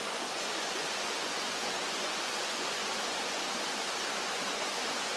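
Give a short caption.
Steady rush of flowing stream water.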